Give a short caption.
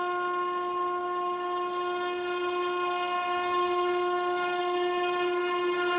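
A passing train's locomotive horn sounds one long steady blast.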